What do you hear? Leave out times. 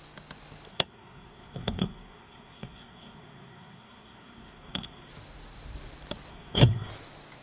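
Scattered sharp clicks and knocks over a quiet outdoor background.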